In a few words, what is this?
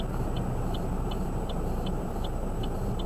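turn signal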